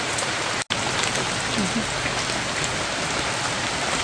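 Steady rain falling: an even hiss with scattered drop ticks, broken by a split-second gap in the sound about a second in.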